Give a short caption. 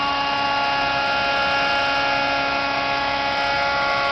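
Thunder Tiger Raptor RC helicopter's engine and rotor, flying 3D manoeuvres.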